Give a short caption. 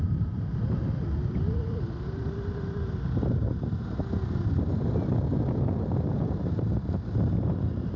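Yamaha R15's single-cylinder engine running as the motorcycle is ridden, with wind buffeting the microphone.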